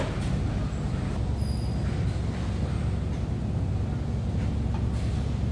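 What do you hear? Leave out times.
Steady low mechanical rumble of a bacon processing line's conveyors and machinery running.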